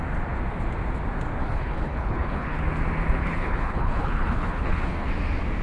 Traffic Sound, Walking on the bridge, Sunny mild weather
Please turn up the volume
Binaural recordings, Zoom H4n+ Soundman OKM II
Taipei City, Zhongshan District, 大直橋(明水路), 16 February 2014